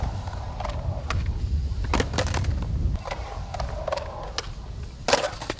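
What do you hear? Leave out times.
Skateboard wheels rolling over concrete with a steady low rumble.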